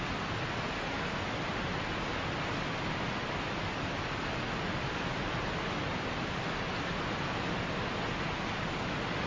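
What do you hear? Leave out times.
Whitewater rapids rushing loudly and steadily, heard from right at water level on a kayak running through them.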